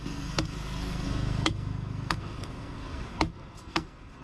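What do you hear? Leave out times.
A fish knife knocking against a wooden log chopping block while a snakehead fish is cut, about eight sharp knocks at uneven spacing, with a scraping hiss between them.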